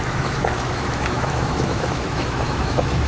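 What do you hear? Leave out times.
Slow cooker's braising liquid simmering: faint, scattered popping and crackling over a steady low hum.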